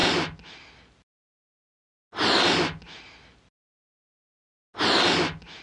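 Three puffs of air blowing up a balloon, each a breathy rush of about half a second followed by a softer short hiss, about two and a half seconds apart.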